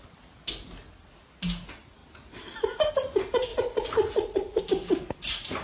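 A person laughing in a quick run of short 'ha' notes for about two and a half seconds, sliding slightly lower in pitch, with a few scattered clicks and knocks around it.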